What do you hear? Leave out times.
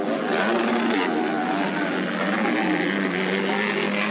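Several modified underbone motorcycles racing together, their engines revving hard. Their overlapping pitches rise and fall as the riders open and close the throttle and shift.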